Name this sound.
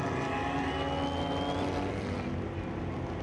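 race car engine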